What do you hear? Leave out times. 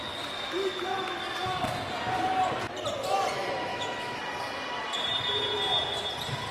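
Live gym sound of a youth basketball game: a basketball bouncing on the hardwood court, with players and spectators calling out in a large echoing hall.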